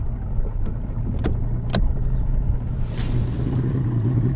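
Bass boat's outboard motor running at low speed, a steady low hum under wind buffeting the microphone and water noise. Two sharp clicks come about one and a half and two seconds in.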